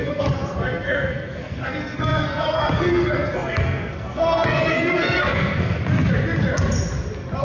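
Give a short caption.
A basketball being dribbled and bounced on a hardwood gym floor while players and spectators call out, all echoing in a large gym.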